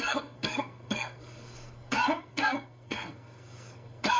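A man coughing in a fit of about eight short coughs after inhaling a dab of cannabis concentrate vapour from a glass water pipe, which leaves an afterburn in his throat.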